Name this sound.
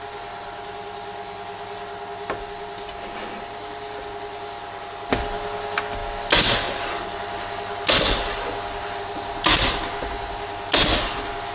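brad nailer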